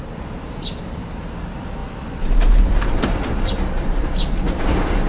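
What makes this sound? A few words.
earthquake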